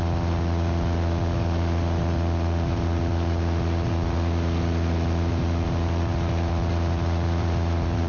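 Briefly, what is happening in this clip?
Cessna 172's piston engine and propeller running steadily in flight: a constant drone with a strong low hum and an even hiss of air noise, unchanging throughout.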